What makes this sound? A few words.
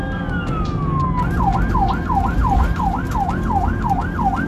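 siren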